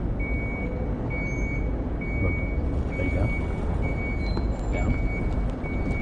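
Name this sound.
backup alarm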